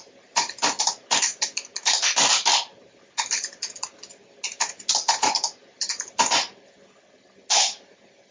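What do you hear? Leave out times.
Typing on an Apple aluminium wireless keyboard with low-profile scissor-switch keys: quick, light keystroke clicks in runs.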